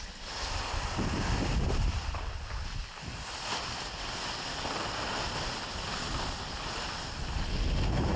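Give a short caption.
Wind rushing over the microphone and skis hissing and scraping on snow on a downhill ski run. It comes in several swells.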